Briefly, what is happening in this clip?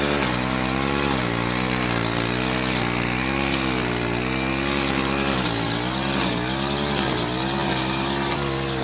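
Gas-powered string trimmer running at high throttle, cutting through thick dry grass, its engine pitch wavering as it works.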